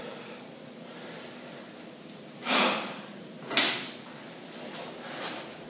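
A pair of dumbbells being taken off a metal rack. There is a short scrape a little under two and a half seconds in, then a sharp knock about a second later, and two lighter knocks after that.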